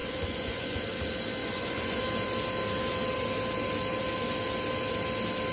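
Vacuum cleaner running steadily: a constant rush of air with a steady motor whine.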